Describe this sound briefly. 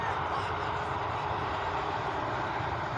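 Steady outdoor background noise with a low hum under it during a youth soccer game.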